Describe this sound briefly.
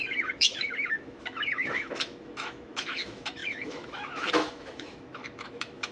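Budgerigars chattering and warbling in a continuous stream of short chirps and twitters, over a faint steady hum.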